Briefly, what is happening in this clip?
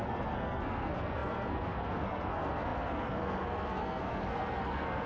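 Steady road traffic noise from vehicles passing on a busy road.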